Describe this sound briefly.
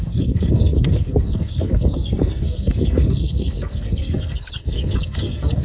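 Chickens in a wire-mesh coop calling.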